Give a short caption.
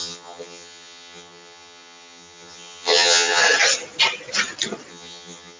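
Dry-erase marker scratching and squeaking on a whiteboard in short strokes as an equation is written.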